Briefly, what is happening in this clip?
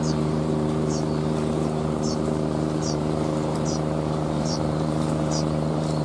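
Steady low engine hum holding several even tones, with a few faint clicks.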